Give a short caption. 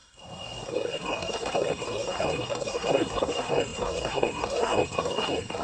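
Hand-turned stone quern grinding grain into flour.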